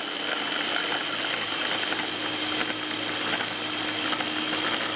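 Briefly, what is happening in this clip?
Mitochiba CH100 electric mini chopper's motor running steadily, its blades grinding garlic, shallots, candlenuts and chilies with a little water into a spice paste.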